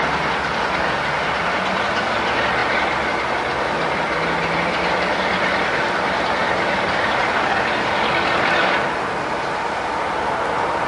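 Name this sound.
diesel locomotive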